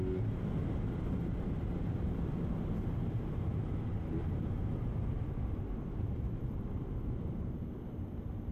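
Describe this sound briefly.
Vintage Vespa scooter's two-stroke single-cylinder engine running under way, with wind noise on the microphone.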